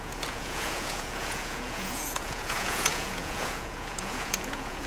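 Blizzard wind blowing steadily across the microphone, with a few sharp clicks and knocks, the loudest about three seconds in.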